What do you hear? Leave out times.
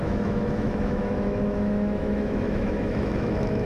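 Sportbike engine running at highway speed, heard from the rider's own bike, with heavy wind rush on the microphone.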